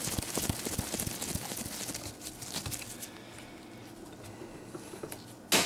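Quick metallic clicking of a nut driver turning the screw of a hose clamp on a dishwasher pump hose, then one louder handling noise about five and a half seconds in as the hose and clamp are gripped by hand.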